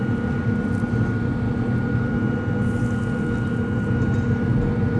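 Yoder pellet grill running hot, a steady electric hum from its fan with a faint high whine.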